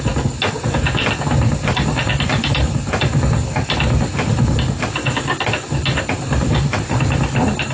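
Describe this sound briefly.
Wooden treadle spinning wheel running: a faint, rapid, irregular clicking and tapping of its moving parts over a low rumble.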